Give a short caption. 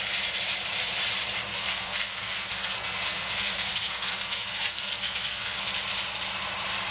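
John Deere combine harvesting corn and unloading through its auger into a tractor-drawn grain cart running alongside: a loud, steady machinery noise with a hissing top and a low hum, no breaks.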